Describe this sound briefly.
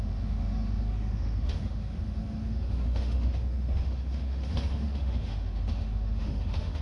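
Scania N230UD double-decker bus, with its five-cylinder diesel, heard from inside the passenger saloon while driving: a steady low engine drone and road noise.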